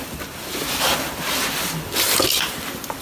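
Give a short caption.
Handling noise as a plastic-sheathed heating cable is coiled and moved about: scattered rustles and light knocks.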